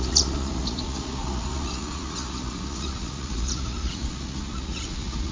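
Birds calling: a scattering of short, high chirps and calls over a steady low rumble.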